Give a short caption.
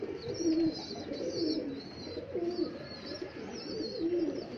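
Pigeons cooing continuously, a low, pulsing murmur of calls, with constant high-pitched chirping over it.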